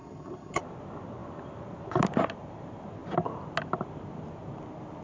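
Handling noise: a few scattered clicks and knocks as the fishing rod and camera are handled, the loudest a quick cluster a little over one and a half seconds in.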